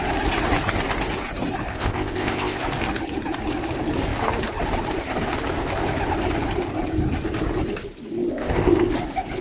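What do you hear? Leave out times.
A loft full of domestic pigeons cooing at once, many low coos overlapping without a break.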